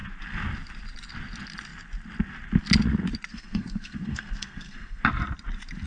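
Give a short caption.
Footsteps through grass and dirt, irregular thuds with rustling of the grass.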